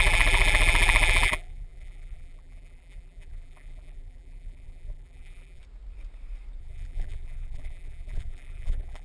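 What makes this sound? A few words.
airsoft gun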